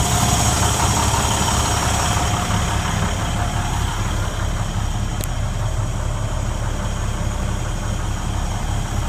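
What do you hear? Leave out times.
International 4300's MaxForce DT diesel engine idling steadily.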